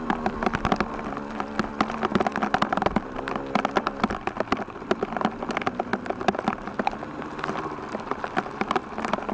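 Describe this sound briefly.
KTM enduro dirt bike engine under load on a climb, its revs rising and falling again and again as the throttle is worked, with a steady crackle of small clicks over it.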